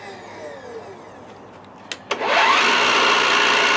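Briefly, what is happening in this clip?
Milling machine spindle whining.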